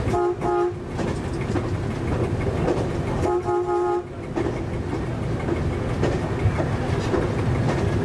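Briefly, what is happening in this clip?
MAN diesel railcar heard from the driver's cab, running steadily along metre-gauge track.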